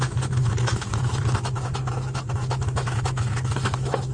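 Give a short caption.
Paper scissors cutting through a sheet of paper.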